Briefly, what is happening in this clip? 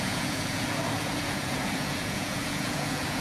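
Continuous plastic crate washing machine running: a steady low hum from its pumps and motors under a broad, even hiss.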